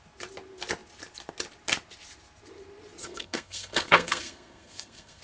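A deck of tarot cards being shuffled by hand: a run of sharp card clicks and flicks at irregular intervals.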